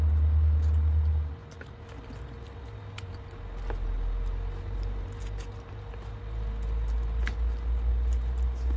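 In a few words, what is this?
rumble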